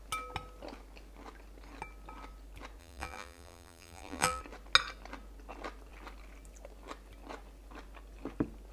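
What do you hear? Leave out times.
Close-up eating sounds: chewing mouthfuls of mushroom curry and sticky rice, with a metal spoon clinking against a glass bowl several times, each clink ringing briefly.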